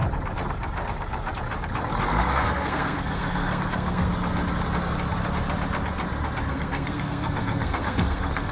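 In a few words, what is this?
truck engine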